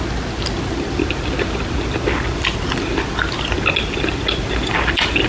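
Close-miked chewing of soft cooked cabbage: quiet, wet mouth clicks that come more often in the second half, the sharpest near the end.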